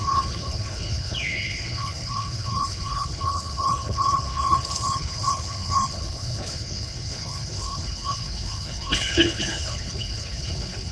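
Forest ambience: a steady high insect drone and a bird repeating a short note two or three times a second, pausing briefly past the middle. A brief sharp noise sounds about nine and a half seconds in.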